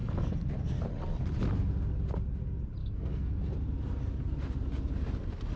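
Old two-wheel-drive pickup truck's engine idling with a steady low rumble, with scattered clicks and knocks from the truck's door and from footsteps crunching in snow.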